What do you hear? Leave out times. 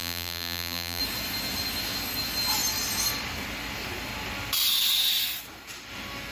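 Anderson Stratos WFD CNC router running a cutting program: a steady machine noise from its spindle and axis motion.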